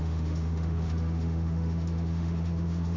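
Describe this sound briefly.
A vehicle's engine and tyre noise heard from inside the cab as it cruises steadily along an asphalt road. It makes a constant low drone that does not change in pitch.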